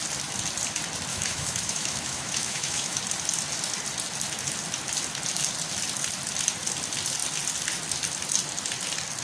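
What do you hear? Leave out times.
Steady rain falling: a dense, even hiss with many fine ticks of individual drops.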